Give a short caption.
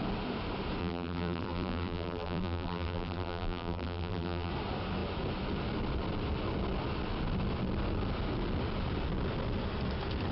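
Staten Island Railway train running along the line, heard from inside the passenger car: a loud, steady rumble of wheels on the rails and the car's running noise.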